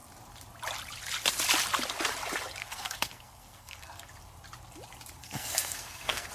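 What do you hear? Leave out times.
Muddy canal water sloshing and trickling around a man wading chest-deep and groping along the bottom by hand.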